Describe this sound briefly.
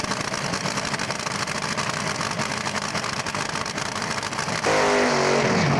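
Supercharged drag-racing engines running loud and rough.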